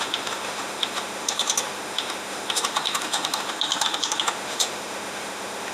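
Typing on a Corsair K70 RGB mechanical keyboard: quick, irregular runs of faint key clicks, ending with one last single keystroke just before four and a half seconds in.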